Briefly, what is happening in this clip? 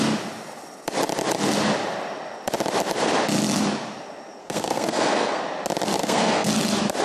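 Liuhua LHC694 180-shot compound firework cake firing.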